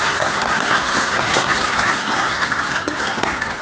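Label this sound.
applause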